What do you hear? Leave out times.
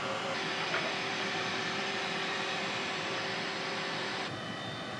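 CNC vertical machining center running, a steady machine-shop noise of spindle and coolant with a few faint steady tones.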